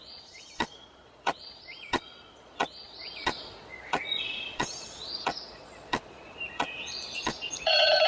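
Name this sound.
knocks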